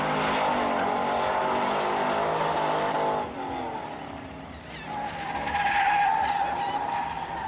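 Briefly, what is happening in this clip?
Drift cars sliding at speed.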